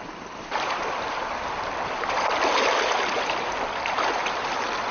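Shallow moorland stream running over stones, a steady rush of water that comes in suddenly under a second in, with a couple of sharp clicks near the middle.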